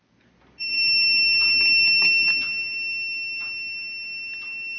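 Active buzzer on a DIY metal detector kit sounding a steady high beep, which starts about a second in and drops in level a couple of seconds later, with a few faint clicks. It sounds without any metal near because the sensitivity trimmer is set too high, and a screwdriver is turning that trimmer to tune it.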